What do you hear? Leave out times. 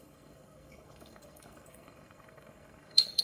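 Wooden spoon stirring thick curry sauce in a stainless steel pan, with scattered knocks and scrapes against the metal and occasional clinks.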